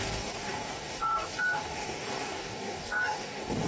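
Mobile phone keypad dialing tones: three short two-note beeps as number keys are pressed. Two come close together about a second in and a third near the end.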